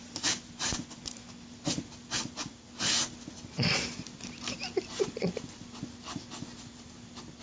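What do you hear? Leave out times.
Dog sniffing at a carpet: a run of short, quick sniffs and snuffles at irregular intervals.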